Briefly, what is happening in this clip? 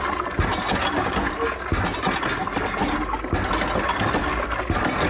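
Water poured from a container into an open street gutter, rushing and splashing steadily.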